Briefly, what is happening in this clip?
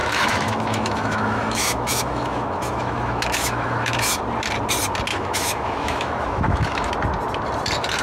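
Aerosol spray paint hissing in short bursts onto paper, mixed with the crinkling of a crumpled plastic bag pressed and dabbed onto the wet paint for texture. It is faint, with many quick sharp crackles.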